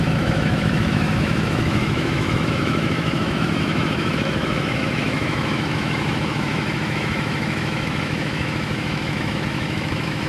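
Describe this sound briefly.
Single-cylinder diesel engine of a Kubota RT120 two-wheel walking tractor running steadily under load while it hauls a loaded trailer through mud.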